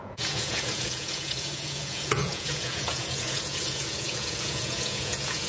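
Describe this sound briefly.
Kitchen tap running onto cauliflower florets in a metal colander, the water splashing over them as they are rinsed.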